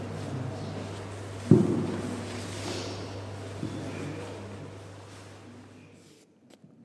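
Nylon reserve-parachute canopy rustling as its panels are handled, in a reverberant hall over a steady low hum that stops near the end. A single loud thump rings out about one and a half seconds in.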